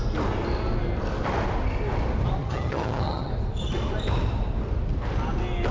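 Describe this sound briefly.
A squash rally: the ball is struck by rackets and smacks off the court walls again and again at an irregular pace, with sneakers squeaking now and then on the wooden floor.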